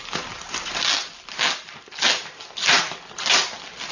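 Shiny foil-plastic packaging of a trading-card starter pack crinkling as hands handle it and pull it open, in about five short crackly rustles.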